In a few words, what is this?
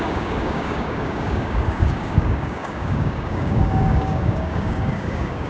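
vehicle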